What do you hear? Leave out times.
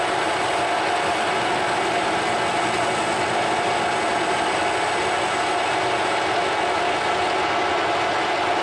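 Metal lathe running steadily under a turning cut, the tool machining the register step on a model engine's cylinder head and throwing off stringy chips. Gear noise from the lathe and the sound of the cut hold an even level throughout.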